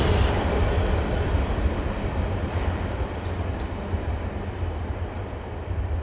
Walkerton, IN, USA - Passing train quieting a frog chorus, Walkerton, IN, USA
Recorded on a Zoom H4 Recorder